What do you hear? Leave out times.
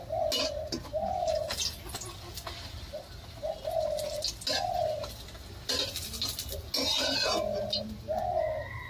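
Metal spatula clinking and scraping against a steel kadai and a terracotta plate as fritters are turned in hot oil and lifted out, over a faint frying sizzle. A bird calls again and again in short notes throughout.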